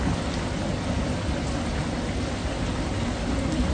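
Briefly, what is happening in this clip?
Steady rain falling, an even hiss of drops with a few soft low thumps now and then.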